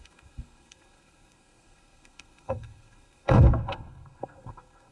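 Band-powered speargun fired underwater: a sudden loud slap of the rubber band and shaft release about three and a half seconds in, dying away quickly, with a softer knock just before it.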